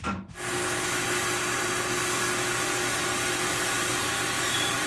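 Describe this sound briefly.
Several light knocks of wooden pieces handled on a workbench.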